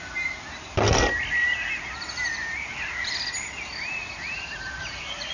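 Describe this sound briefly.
Small hard plastic toy pieces, a miniature boombox and tiny cassette cases, knocking and clicking on a wooden tabletop as they are handled.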